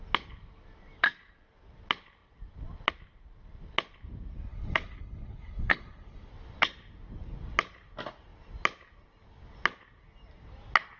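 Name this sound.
axe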